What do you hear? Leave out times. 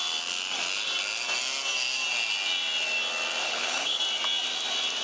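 Motorcycle engines running close by at speed, with men's voices shouting over them.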